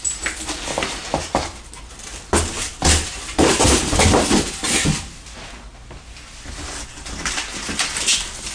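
Unpacking noises: rustling and light knocks as a bubble-wrapped board and loose plastic packing straps are handled. The busiest, loudest stretch comes around three and a half to four and a half seconds in, and it is quieter after that.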